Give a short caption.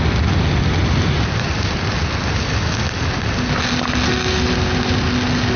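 Yakitori skewers of chicken and pork sizzling over charcoal on a shichirin grill, a steady hiss with small crackles from the coals.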